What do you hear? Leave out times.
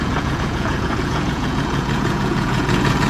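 Landini C5000 crawler tractor's Perkins 3P three-cylinder diesel engine running steadily.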